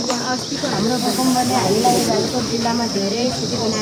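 A woman speaking in Nepali, her voice rising and falling, over a steady high-pitched hiss.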